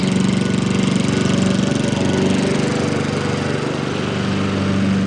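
Walk-behind gasoline lawn mower's small engine running steadily at an even pitch.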